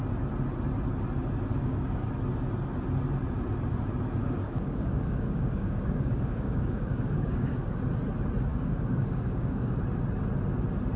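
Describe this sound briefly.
Steady cabin noise of an Airbus A380-800 in cruise, heard inside the passenger cabin: an even low rush of airflow and engine sound that holds unchanged throughout.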